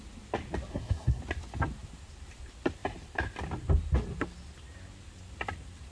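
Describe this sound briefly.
Husked coconuts knocking against one another as they are handled and dropped onto a load: an irregular run of hard knocks.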